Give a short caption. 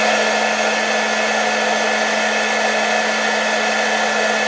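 Handheld heat gun running steadily, a blowing fan noise with a steady motor whine.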